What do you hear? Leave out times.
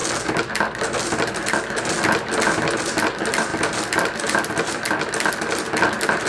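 Glass marbles rolling down a marble run of wooden blocks and plastic channels and dropping into stacking tubes: a dense, unbroken stream of small clicks and clacks.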